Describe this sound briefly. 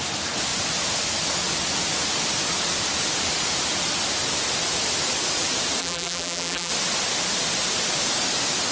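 Steady rush of a rocky stream cascading over boulders.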